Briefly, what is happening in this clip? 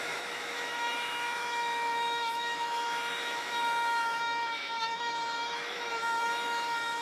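A few sharp knocks and clicks as tool and parts are handled and set down.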